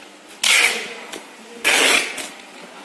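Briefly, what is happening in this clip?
Packing tape ripping off a handheld tape dispenser as a cardboard carton is sealed.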